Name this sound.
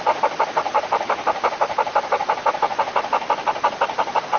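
dog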